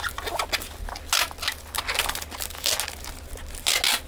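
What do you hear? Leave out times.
Brown packing tape being pulled off its roll in short, loud rips and wound round a bubble-wrapped parcel, with the plastic bubble wrap crinkling as it is handled.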